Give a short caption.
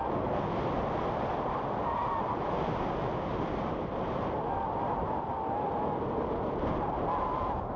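Steady, loud rushing of wind over the microphone of an action camera on a tandem paraglider in flight.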